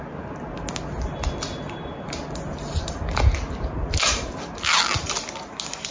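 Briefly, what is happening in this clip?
A mascara's packaging handled and opened by hand.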